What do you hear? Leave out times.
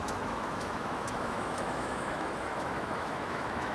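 Steady city street traffic noise, an even rush of passing cars, with faint scattered ticks over it.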